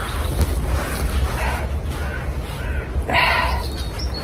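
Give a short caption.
Small birds chirping now and then over a steady low rumble.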